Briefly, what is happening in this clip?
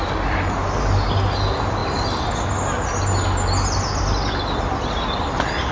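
Small birds chirping and singing off and on, high-pitched, over a low steady rumble, with faint splashing of mallard drakes scuffling in the water.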